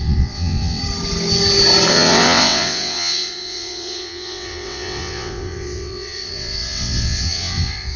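Electric RC helicopter, a Logo 500 with an Align 600MX brushless motor, in flight: high motor and gear whine over rotor blade noise. It swells loudest about one and a half to two and a half seconds in, then settles to a steadier, quieter whine.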